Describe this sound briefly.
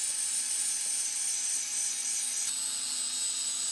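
Electric angle grinder running with an abrasive disc pressed against a rusty steel blade: a steady motor whine under a sharp grinding hiss as the rust is ground off to bare metal.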